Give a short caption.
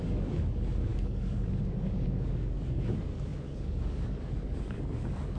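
Wind buffeting the microphone, loud and steady, over the low, even drone of a fishing boat's engine.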